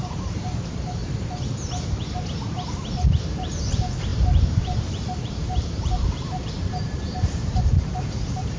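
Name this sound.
birds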